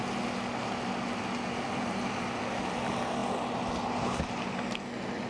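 Empanada filling sizzling steadily in a sauté pan on the burner, easing off slightly near the end, with a faint low hum underneath. A couple of light clicks near the end.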